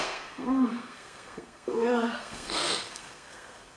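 A woman sneezing: a sudden loud burst at the start, then short voiced sounds and another breathy burst about three seconds in.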